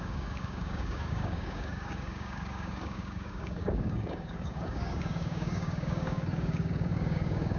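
Motorcycle engine running steadily while riding a rough dirt track, with a single sharp knock about three and a half seconds in.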